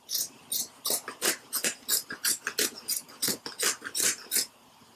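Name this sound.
scissors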